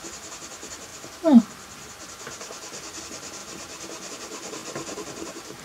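Castle Art colored pencil (Cobalt Turquoise) scratching on sketchbook paper in many quick, even shading strokes, faint throughout.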